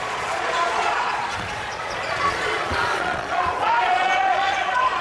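A basketball being dribbled on a hardwood court, a run of low thumps, over steady arena crowd noise. Voices call out around four seconds in.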